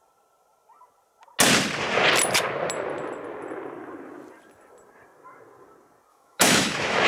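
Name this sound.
rifle shot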